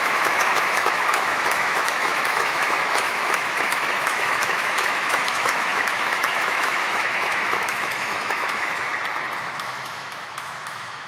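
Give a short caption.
Audience applauding.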